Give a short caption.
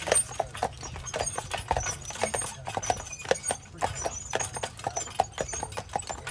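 A pair of carriage horses' hooves clip-clopping steadily on a dirt road, a rapid even patter of hoof strikes over a low steady rumble.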